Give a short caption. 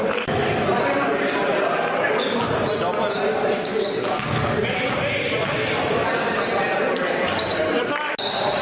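Basketball bouncing on a gym court during play, with players' voices echoing in a large hall.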